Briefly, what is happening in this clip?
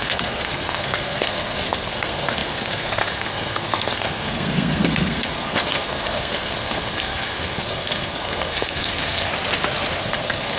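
Light rain pattering on a hunting ground blind: irregular sharp drop ticks over a steady soft hiss.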